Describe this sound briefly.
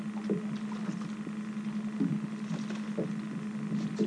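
Boat motor running with a steady low hum as the boat trolls slowly, with a few light knocks scattered through.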